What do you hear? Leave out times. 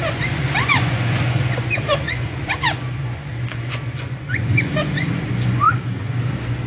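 Rose-ringed parakeet chattering in many short chirps and whistles, over a steady low hum.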